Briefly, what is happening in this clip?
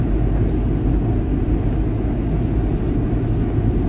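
Steady low rumble of vehicle engines in slow traffic behind snow-clearing motor graders, even throughout with no sharp knocks or horns.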